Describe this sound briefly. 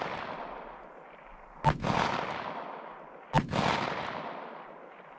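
Ruger Vaquero single-action revolver with a 5.5-inch barrel firing .45 Colt rounds.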